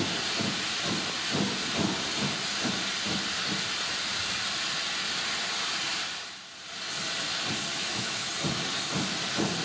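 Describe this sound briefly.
Loud steady steam hiss from a US Army S160 steam locomotive on the move, heard from onboard the train, with a quick rhythmic pulsing underneath.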